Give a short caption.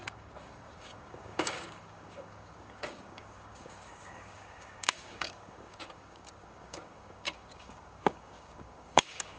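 Split kindling sticks knocked and laid into a small cast-iron stove's firebox, a series of separate sharp clicks and clunks.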